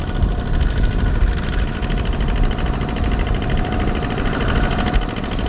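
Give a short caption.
Single-cylinder diesel engine of a two-wheel walking tractor chugging with a rapid, steady knock while it pulls a loaded trailer through deep mud.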